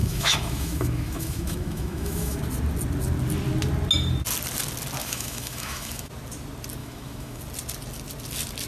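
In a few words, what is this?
spoon mixing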